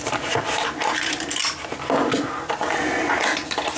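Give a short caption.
Irregular clicks, taps and scrapes of a Stanley utility knife working at a cardboard box to cut it open.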